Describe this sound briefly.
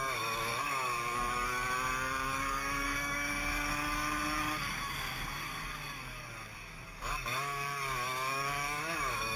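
Suzuki AX100 two-stroke single-cylinder race motorcycle engine heard onboard at racing speed, revving up again and again, with the pitch falling sharply at each upshift and when the throttle is eased for corners.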